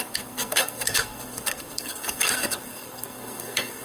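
Irregular light plastic clicks and taps as a plastic fan guard is handled and fitted back onto a finned aluminium heatsink.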